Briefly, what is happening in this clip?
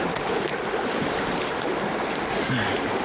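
Creek water running steadily, with a few sharp clicks and rustles from a hiking boot's laces being pulled tight.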